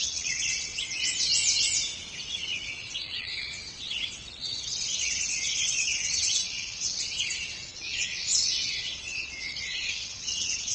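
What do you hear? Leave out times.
Several songbirds singing and chirping at once in woodland, a continuous busy chorus.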